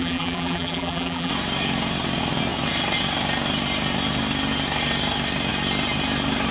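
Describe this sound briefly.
Truck-mounted down-the-hole water well drilling rig at work: the air hammer pounding rock while compressed air from the ELGi 1100 cfm compressor blasts cuttings and dust out of the borehole, over the steady running of the rig's engines.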